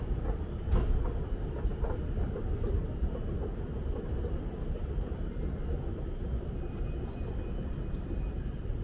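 Steady low rumble of an underground train station concourse, with a couple of sharp clicks about half a second in.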